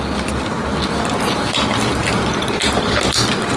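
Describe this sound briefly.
Close-miked eating sounds.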